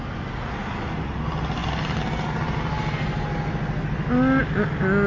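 A car's engine running and road noise heard from inside the cabin as the car moves slowly in traffic. Near the end, a person hums or sings a few short notes over it.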